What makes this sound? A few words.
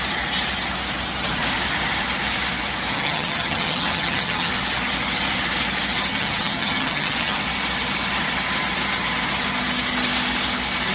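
hydraulic lift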